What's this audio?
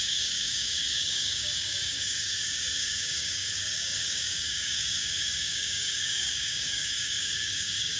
Sound effects > Animals
summer cicada sound